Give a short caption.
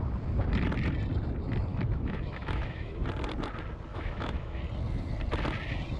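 Street noise from a moving bicycle: a steady rumble of wind on the microphone and tyres on the road, with passing traffic and frequent sharp clicks and rattles from bumps in the pavement.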